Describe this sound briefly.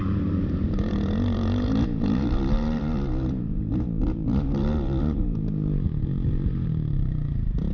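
Dirt bike engine revving up and down as the bike is ridden over rough off-road ground, heard from the rider's back. Frequent sharp knocks and clatter from the bike hitting the terrain run through it.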